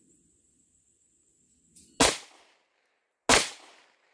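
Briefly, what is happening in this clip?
Pistol gunfire.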